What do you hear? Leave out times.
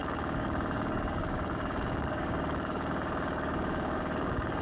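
Wooden fishing boat's engine running steadily as the boat travels under way.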